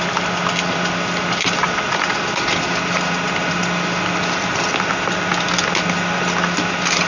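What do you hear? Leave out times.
Marble subway tiles being set by hand into thinset, giving scattered clicks and taps of stone against stone.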